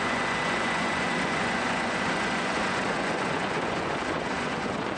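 Steady engine noise of a tour helicopter in flight, with a high, even whine running through it.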